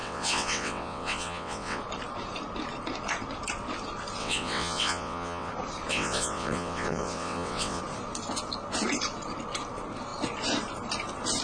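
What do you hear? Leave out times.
Close-up mouth sounds of a person eating boiled dumplings: chewing, biting and wet lip smacks, coming as irregular clicks over a steady low hiss.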